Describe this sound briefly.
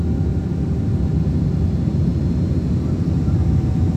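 Boeing 777-200's Pratt & Whitney engines heard from inside the passenger cabin: a steady, loud low rumble that grows gradually louder.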